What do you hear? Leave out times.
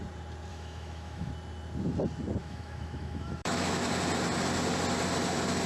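A construction machine's diesel engine running steadily, with a reversing alarm beeping at even intervals.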